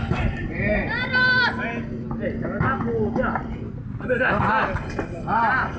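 Voices calling out across a football pitch during play, with one sharp knock about two and a half seconds in.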